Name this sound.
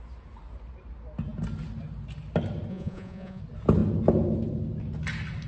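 fishing magnet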